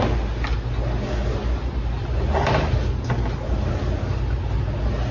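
Ladle scooping thick salsa from a pot and tapping against the pot and a canning funnel while filling a glass jar, with light clicks near the start and one sharp knock about two and a half seconds in, over a steady low hum.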